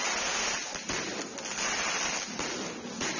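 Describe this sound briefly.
16-shot consumer fireworks cake (Leegendary Fireworks 'Insight') firing.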